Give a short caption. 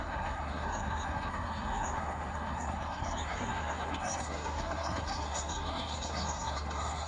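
Bulldozer's diesel engine running steadily under load, with a constant low hum and a spread of mechanical noise.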